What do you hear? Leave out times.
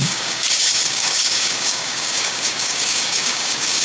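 Toilet paper rustling as it is handled.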